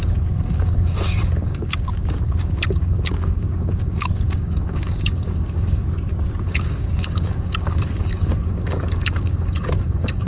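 A person chewing clam meat, with scattered small crunchy clicks, over a steady low rumble.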